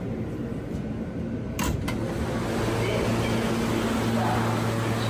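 Subway train standing in the station: a steady mechanical hum from its equipment that grows a little louder about three seconds in, with one sharp clack about two seconds in.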